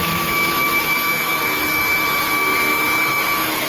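Hart 20V cordless stick vacuum with a brushless motor running steadily while vacuuming the floor: a steady high whine over a rush of air.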